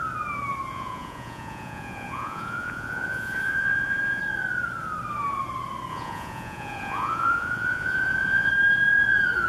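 Ambulance siren wailing in slow cycles: a quick rise to a held high note, then a long falling glide, about twice over. It grows louder toward the end.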